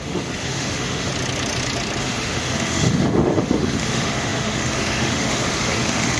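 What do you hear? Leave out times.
Tractor engine running steadily under load, pulling a plough through the ground.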